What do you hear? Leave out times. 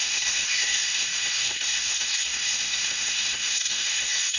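Evolution R355 carbide-tipped chop saw cutting through a rusty steel electrical conduit: a steady, high-pitched hiss of cutting with a motor whine held on one pitch.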